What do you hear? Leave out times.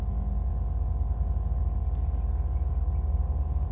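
A steady low hum with several faint constant tones above it, unchanging throughout, plus a faint thin high tone that comes and goes.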